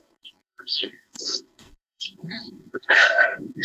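Mostly quiet, with a faint click and small rustles, then about three seconds in a loud, breathy exhale from a man getting his breath back after a hard set of exercise.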